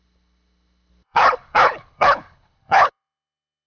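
A dog barking four times: three quick barks in a row, then a fourth after a short pause.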